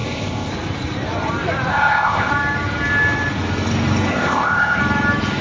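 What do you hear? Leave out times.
Street noise: steady road traffic with voices in the background.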